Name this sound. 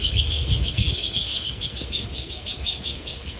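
songbird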